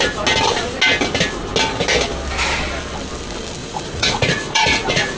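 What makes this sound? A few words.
wok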